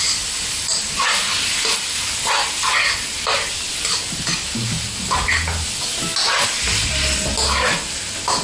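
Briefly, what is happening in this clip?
Chicken livers with chopped onion and peppers sizzling in a frying pan while a metal spoon stirs them, scraping and clicking against the pan at irregular intervals. The livers are still fairly raw, early in the frying.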